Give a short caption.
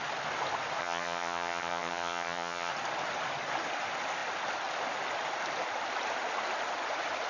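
Stream water flowing steadily, an even, unbroken rush of water.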